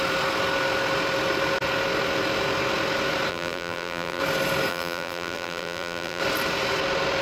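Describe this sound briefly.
Metal lathe running steadily with a constant whine, its spindle turning a small metal flywheel blank while it is drilled and faced, with metal-cutting noise over the whine.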